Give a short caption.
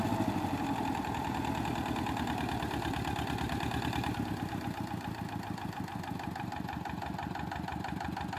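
Tractor diesel engines working hard under load: a mud-bound Eicher 364 hauling a loaded trolley, its rear wheel spinning in the mud.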